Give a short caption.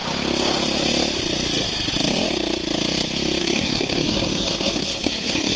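2008 KTM 450 XC-F dirt bike's single-cylinder four-stroke engine running under throttle.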